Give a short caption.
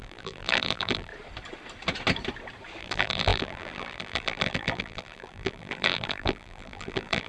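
Sounds aboard an Albin Vega 27 sailboat under way at sea.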